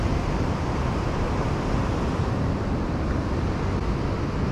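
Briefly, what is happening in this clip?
Ocean swell breaking and washing against a rock ledge below, heard as a steady rushing noise mixed with wind.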